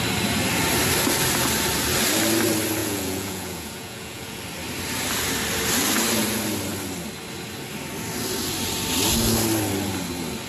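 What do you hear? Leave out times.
Bissell PowerGroom bagless upright vacuum cleaner running steadily.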